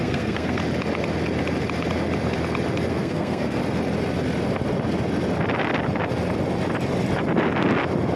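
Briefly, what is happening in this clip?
Horse's hoofbeats, the clip-clop of a horse going at a brisk gait along a roadside, over steady engine and wind noise from travelling alongside.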